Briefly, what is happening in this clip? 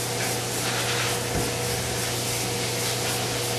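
Pieces of chicken sizzling in melted butter in a skillet.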